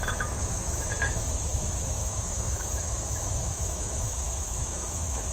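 Steady high drone of insects over a low wind rumble, with a few faint small scrapes about half a second and a second in as a bullet fragment is nudged on a concrete cinder block.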